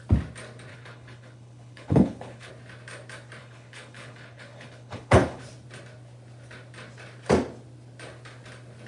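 Four dull, heavy thumps a couple of seconds apart, with a fainter one near the end, over a faint steady low hum: a child landing frog jumps on a carpeted floor and couch cushions.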